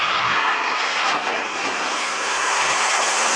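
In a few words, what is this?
jet airliner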